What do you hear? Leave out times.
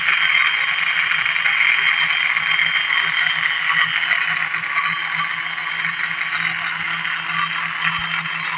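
Bedini SHK pulse motor/generator running.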